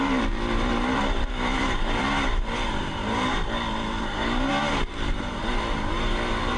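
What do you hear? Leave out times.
Dirt bike engine running, its revs rising and falling over and over with the throttle.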